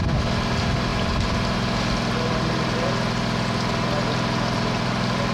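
Stone-cutting machinery running steadily: an electric motor's hum over a constant hiss, with a few knocks in the first second and a half.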